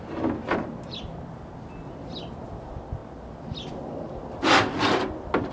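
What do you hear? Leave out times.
Red Ducati 888 fairing being set down and shifted on metal stands on a metal table: scattered knocks and rubbing.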